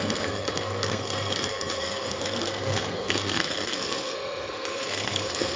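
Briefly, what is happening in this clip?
Stick (MMA) welding arc from a small Ryu inverter welder burning a 2.6 mm electrode on thin steel: a continuous crackling hiss with sparks.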